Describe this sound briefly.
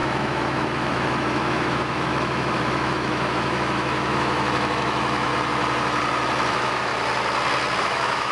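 International 1086 tractor's turbocharged six-cylinder diesel engine running steadily as the tractor drives slowly.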